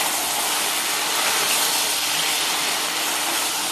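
Brinjal and potato pieces sizzling steadily in hot oil in a frying pan while a spatula stirs them.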